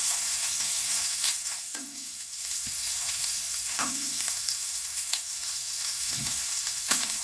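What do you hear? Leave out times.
Shrimp, chopped garlic and onion sizzling in hot oil in a nonstick frying pan, with scattered clicks and scrapes of tongs against the pan as the shrimp are turned.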